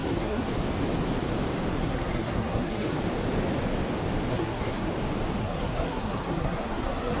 坂里沙灘, Beigan Township - Sound of the waves
Sound of the waves, In the beach, Windy
Zoom H6 XY
福建省, Mainland - Taiwan Border, 13 October 2014